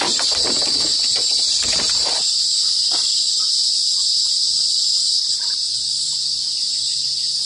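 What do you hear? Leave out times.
A steady, high-pitched insect chorus runs throughout.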